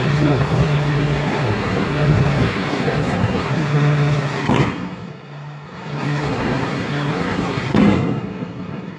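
A steady engine hum over crowd noise, then two loud firecracker bangs about three seconds apart, the first about four seconds in.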